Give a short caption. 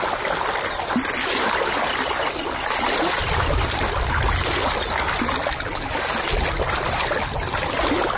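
Floodwater splashing and sloshing in an uneven, continuous stream of small splashes as something moves slowly through it. There are a few low rumbles along the way.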